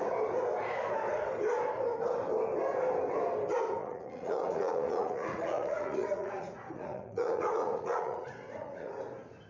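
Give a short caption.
Many dogs barking and yipping at once in an animal shelter's kennel block.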